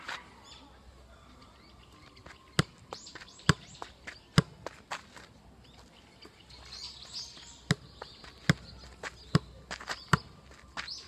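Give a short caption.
Football being juggled on the outside of the left foot.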